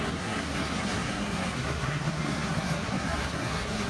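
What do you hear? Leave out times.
EMD MP15AC diesel switcher locomotives, with 12-cylinder two-stroke EMD 645 engines, passing close by under power with a steady low rumble.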